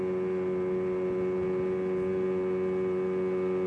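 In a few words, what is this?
outboard motor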